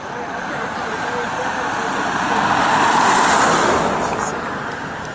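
Road traffic noise: a vehicle's tyre and engine noise swells to a peak about three seconds in as it passes, then fades.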